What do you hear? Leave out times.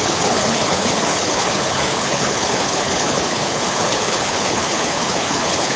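Heavy rain pouring steadily onto a wet paved walkway, an even hiss of many splashing drops.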